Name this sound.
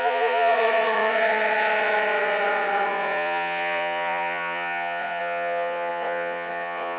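tornado siren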